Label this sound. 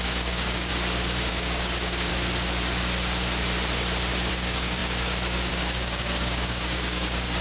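recording noise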